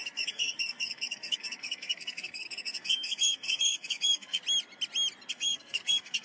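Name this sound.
bird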